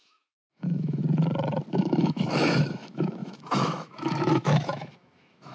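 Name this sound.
rook, lion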